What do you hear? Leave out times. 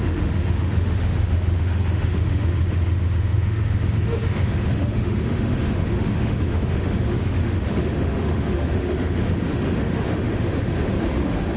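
Freight train rolling slowly past a grade crossing: a steady rumble and clatter of its cars' wheels on the rails.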